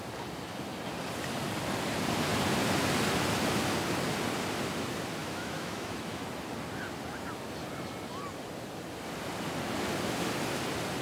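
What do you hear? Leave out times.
Ocean waves breaking and washing back.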